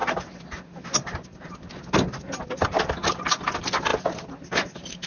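Plastic clicks and rattles of wire-harness pigtail connectors being unclipped and pulled off a washer's main control board, with one sharper knock about one and a half seconds in.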